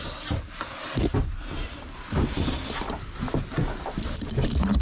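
Irregular scuffs, knocks and rustling of a person scrambling up over rock and mud, busier towards the end, with low rumble from the body-worn camera's microphone.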